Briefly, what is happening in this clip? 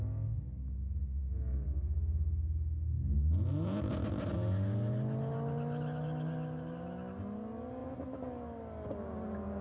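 Two street-race cars, a Honda Civic hatchback and an Integra, launching side by side from a standing start.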